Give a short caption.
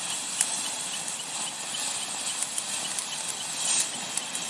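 Ground firework fountain burning with a steady hiss of spraying sparks, broken by scattered sharp crackles and pops.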